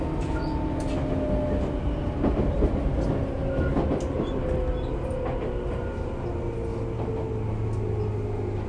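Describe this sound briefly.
Inside a Tobu 10030-series commuter train as it slows: the field-chopper-controlled traction motors whine in several tones that fall steadily in pitch, over the rumble of the wheels on the rails.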